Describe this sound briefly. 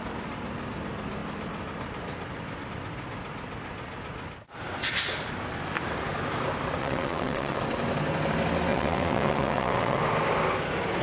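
Heavy trucks' diesel engines running at low speed as they pull away.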